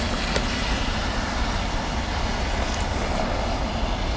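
Boeing 777-300ER's twin GE90-115B turbofan engines running at taxi power as the airliner taxis, a steady rumble with hiss.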